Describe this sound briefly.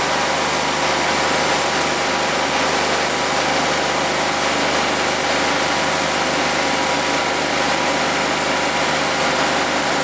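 Portable sawmill engine running steadily under load, with a steady whine over the noise.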